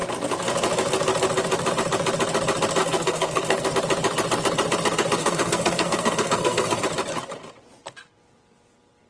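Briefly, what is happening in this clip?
Sewing machine stitching at a steady fast rate.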